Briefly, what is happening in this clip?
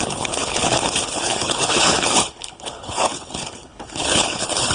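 Clear plastic packaging crinkling as a diamond painting kit is unwrapped and handled, in irregular bursts with short pauses between.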